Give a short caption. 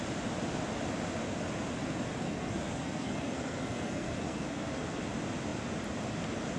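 Heavy surf: large waves breaking and churning into whitewater, a loud, steady rushing noise that never lets up.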